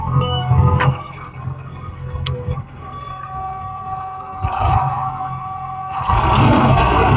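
Diesel engines of a JCB 3DX backhoe loader and a Massey Ferguson tractor running, with steady whining tones throughout. A louder rush of noise lasts about two seconds, starting a little past halfway, as the rock-laden tractor moves off.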